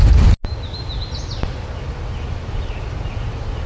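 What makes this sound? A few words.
bird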